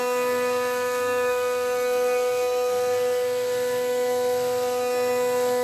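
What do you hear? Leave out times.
CNC router spindle running at speed as its bit routes grooves into a wooden door panel, giving a loud, steady, unchanging whine.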